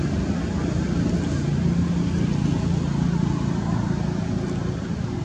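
Steady outdoor background noise with a low, continuous motor hum.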